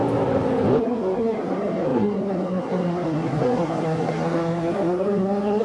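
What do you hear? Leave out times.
Tuned Audi R8 V10 with a Per4mance exhaust revving in repeated blips, the engine note climbing and dropping several times with steadier running in between.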